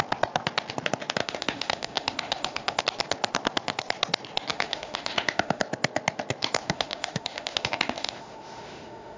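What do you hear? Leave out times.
Rapid patting of fingers and palms on the face and neck during a skin massage.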